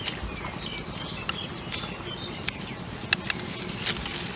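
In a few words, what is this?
bird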